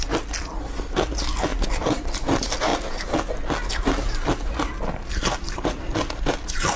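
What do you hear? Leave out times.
Dense reshaped ice dusted with milk powder being bitten and chewed, close to the microphone: a rapid, continuous run of sharp crunches as the ice breaks between the teeth, over a low steady hum.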